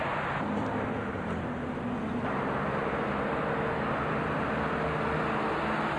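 Road traffic: cars passing close by with a steady hiss of tyres on the road and a low engine hum.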